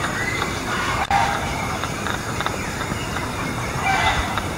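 Outdoor ambience with a few faint bird calls, short and spaced out, and a single sharp click about a second in.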